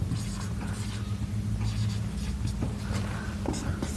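Marker pen writing on a whiteboard: faint scratching strokes with small taps as each letter is drawn, over a steady low hum.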